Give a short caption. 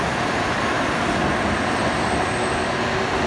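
N700-series Shinkansen bullet train running slowly alongside the platform: a steady rumble of wheels and running gear with a faint hum.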